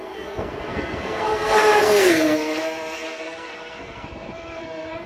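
Superbike racing motorcycle passing flat out, its engine note building to a peak about one and a half seconds in and dropping sharply in pitch as it goes by, then fading as it carries on down the road.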